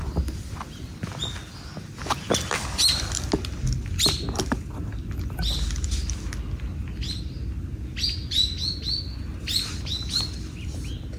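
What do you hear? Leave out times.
Small birds chirping, some in quick runs of short, high, rising notes.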